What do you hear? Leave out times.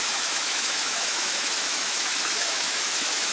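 Small waterfall pouring down a narrow rocky gully into a stony burn: a steady murmur of falling and running water.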